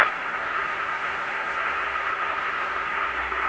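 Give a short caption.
First-generation President Lincoln CB radio's receiver hiss from its speaker, tuned to 27.200 MHz with the antenna disconnected.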